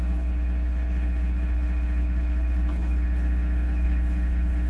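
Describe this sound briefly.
Steady electrical hum, a low tone with a stack of buzzy overtones, typical of mains hum in a sound system or recording feed.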